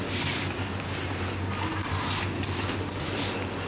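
Hands tossing and rubbing a dry mix of pearl-millet flour, wheat flour and spices in a steel bowl. The flour makes faint, soft rustling swishes, a few times.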